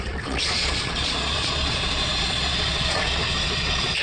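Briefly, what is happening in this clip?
German shepherd puppies lapping water from a metal bowl: a quick, irregular run of wet clicks.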